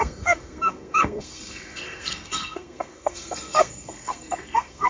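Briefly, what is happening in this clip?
Young puppies whimpering in short, high squeaks, in two quick runs.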